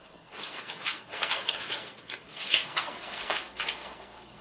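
Rustling and crinkling of a cut piece of stick-on backsplash paper being handled and pressed onto the wall, in several short bursts.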